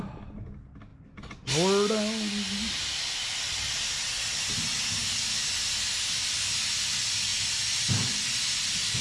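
Compressed air blowing dust off a push mower: a loud, steady hiss that starts abruptly about one and a half seconds in and cuts off at the end, with a short spoken word over it.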